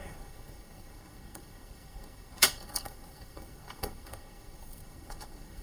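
Nylon trimmer line being handled and tied into a loop, with a few faint ticks and one sharper click about two and a half seconds in.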